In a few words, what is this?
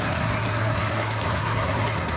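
tractor engine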